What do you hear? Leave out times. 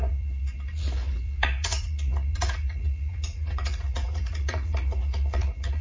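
Small irregular clicks and taps of metal pins and hardware being fitted by hand into a Can-Am Ryker back-seat bracket, over a low steady hum.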